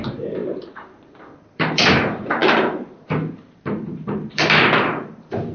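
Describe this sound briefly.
Foosball table in play: a rapid, irregular run of hard clacks and knocks as the ball is struck by the figures and hits the table walls, and the players slam the rods.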